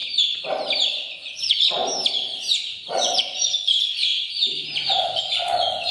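Aseel chicks peeping: a constant stream of short, high, downward-sliding chirps, many overlapping each second. From about four and a half seconds in, a lower sound joins beneath them.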